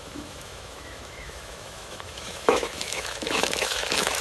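Curry leaves going into hot oil with frying shallots: a sudden splutter about two-thirds of the way in, then crackling and sizzling that grows louder.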